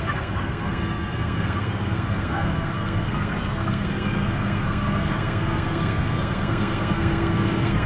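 SANY motor grader's diesel engine running steadily under load as its blade pushes gravel, growing slightly louder as the machine comes closer.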